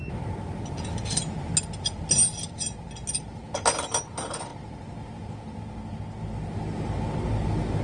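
Metal hand tools clinking and rattling against bolts and brackets in an engine bay: a quick run of sharp clinks starting about a second in and stopping near the middle, over a steady low hum.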